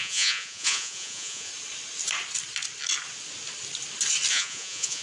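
Kitchen knife cutting tomatoes into cubes on a plastic cutting board: short, sharp, irregular taps as the blade goes through and strikes the board, several in quick succession.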